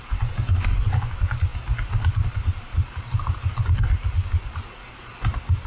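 Computer keyboard being typed on: a fast run of keystrokes for about four seconds, a short lull, then a few more keys near the end.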